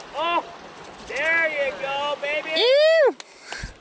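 A man's excited wordless shouts as a trout takes the fly: a short cry, then a run of quick yelps, and a loud long whoop about three seconds in that rises and falls in pitch. A brief low thump comes near the end.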